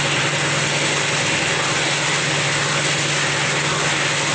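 Jaggery syrup boiling vigorously in a nonstick wok, a steady bubbling sizzle as it thickens toward a thick syrup. A steady low hum runs underneath.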